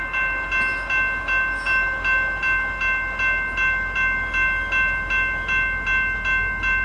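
Railroad crossing-signal bell ringing rapidly, about two and a half strokes a second, over a steady low rumble. The bell stops abruptly near the end.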